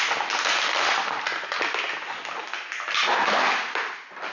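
Crinkling and rustling of plastic toy packaging being handled and opened, with many small crackles and clicks.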